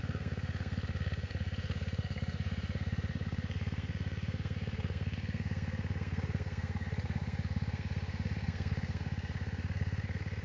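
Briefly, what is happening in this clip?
GY6 single-cylinder four-stroke scooter engine in a Honda Ruckus, running steadily at idle with an even, unchanging tone.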